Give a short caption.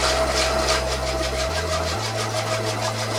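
Moulinex cooking food processor's motor running with its whisk attachment, beating eggs with vanilla to a froth.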